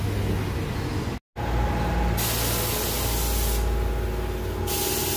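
Compressed air hissing in two long bursts of about a second each at a tyre changer, over a steady low machine hum and a thin whine. A brief drop-out a little under one and a half seconds in breaks the sound.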